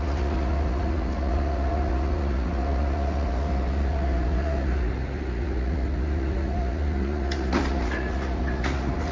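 Crane truck running steadily, a low engine rumble under a held hum from the crane's hydraulics, with a few sharp knocks about eight to nine seconds in.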